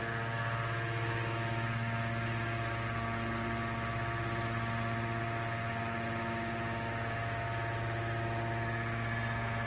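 Hydraulic power unit of an Enerpat scrap metal baler running: a steady mechanical hum, with a strong low tone and several fainter, higher steady tones.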